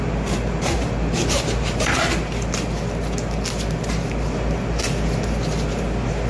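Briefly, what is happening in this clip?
Kitchen knife slicing through an eggplant and knocking on a cutting board.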